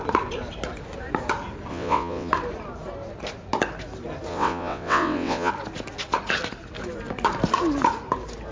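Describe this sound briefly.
Pickleball paddles hitting a hard plastic ball.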